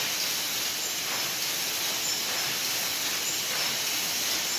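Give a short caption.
Sheet-fed offset printing press running for tin-plate printing.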